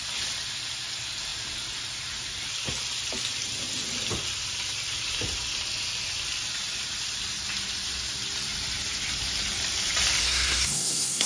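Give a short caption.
Sliced turkey sausage sizzling in olive oil in a frying pan, a steady hiss.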